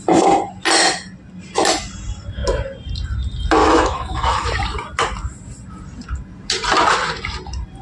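Water splashing in short bursts every second or two, with clinks of dishes or a pot in a kitchen.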